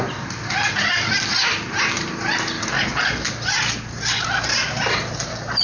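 A flock of mitred conures giving harsh, screeching calls, several a second and overlapping. A sharper, higher call near the end is the loudest.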